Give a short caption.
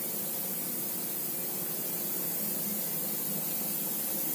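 Steady hiss with a low hum from a CNC milling machine standing at idle in a machine shop, unchanging throughout.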